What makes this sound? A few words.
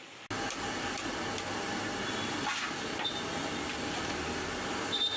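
deep frying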